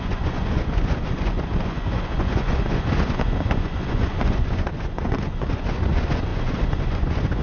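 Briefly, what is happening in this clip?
Steady rush of wind over the microphone from a 2016 Honda CB500X motorcycle riding at freeway speed, with road and vehicle noise underneath.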